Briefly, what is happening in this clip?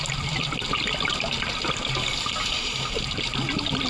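Underwater sound of scuba breathing through a regulator.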